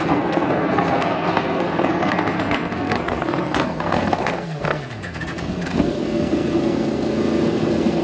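A motor vehicle engine passes close by, its pitch falling about four and a half seconds in, then an engine runs steadily. Scattered clicks and clatter are heard before it.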